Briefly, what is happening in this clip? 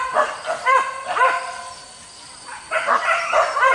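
A pack of boar-hunting dogs yelping and baying together, several voices overlapping almost without a break.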